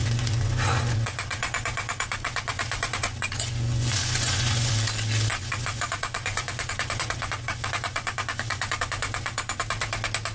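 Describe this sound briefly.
Metal spatula scraping and clicking against a steel wok as it chops scrambled egg into pieces, over a light sizzle.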